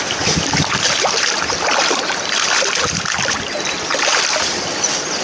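Hooked rainbow trout thrashing at the water's surface close to the bank, a run of irregular splashes as it is scooped into a landing net.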